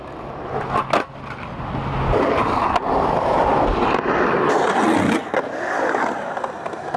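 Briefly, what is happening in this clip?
Skateboard wheels rolling on cement, with sharp clacks of the board striking the concrete.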